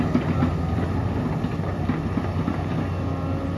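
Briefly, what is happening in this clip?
Komatsu PC150-5 excavator's diesel engine running steadily while it works.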